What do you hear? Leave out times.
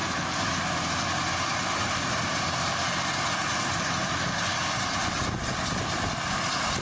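Fendt 942 Vario tractor's six-cylinder diesel engine running steadily under load while it tows a Massey Ferguson 2290 large square baler, with the baler's mechanism working.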